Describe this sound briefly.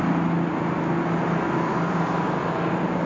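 Diesel engines of vintage transit buses running as they approach in a line, over steady highway traffic.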